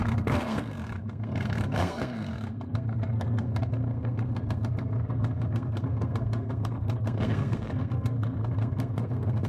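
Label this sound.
motorcycle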